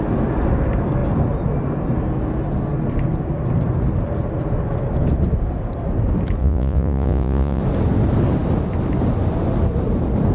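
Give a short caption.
Distant steady rumble of the three-engined McDonnell Douglas MD-10-30F's jet engines as the airliner waits lined up on the runway for takeoff.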